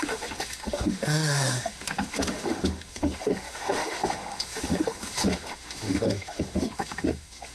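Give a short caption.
Irregular knocks and clatter aboard a small open fishing boat.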